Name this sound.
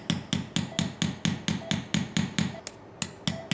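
osteotome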